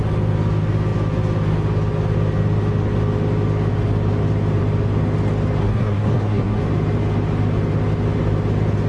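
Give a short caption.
1998 New Flyer D40LF transit bus with a Cummins ISC engine and Allison B400R transmission, running with a loud, steady engine note that holds the same pitch throughout.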